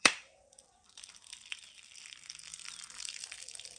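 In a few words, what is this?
coconut cracking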